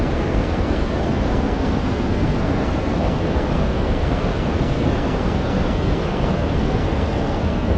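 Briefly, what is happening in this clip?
Waterfall's falling water rushing steadily, an even, unbroken hiss.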